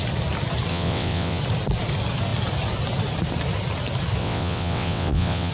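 Steady rain with a low, constant rumble, broken by three sharp knocks about one and a half, three, and five seconds in.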